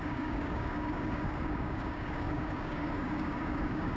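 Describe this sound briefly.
Steady rush of wind on a road bike rider's camera microphone, with the tyres rolling on pavement at race speed and a steady hum under it.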